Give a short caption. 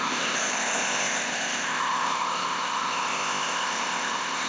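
Electric heat gun running steadily, its fan blowing hot air to shrink heat-shrink tubing over a spliced extension cord.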